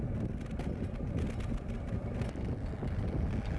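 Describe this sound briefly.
1968 Bombardier tracked snow machine running and pushing snow with its front plow, its engine and tracks clattering and the snow crunching. It is loudest mid-way as it comes close.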